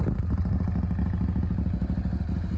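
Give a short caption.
Ducati 848 Evo L-twin engine running steadily just after start-up, with engine flush in its oil.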